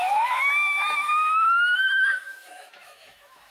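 A young boy's long, loud yell that rises steadily in pitch for about two and a half seconds and stops a little before the end, as he rides down an enclosed plastic tube slide.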